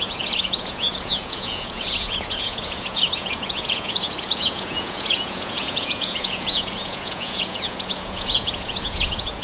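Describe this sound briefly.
European goldfinch singing: a long run of rapid, high twittering chirps.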